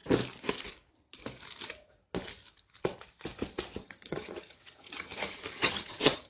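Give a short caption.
Plastic courier mailer bag crinkling and tearing as it is pulled open by hand, in irregular bursts of rustling.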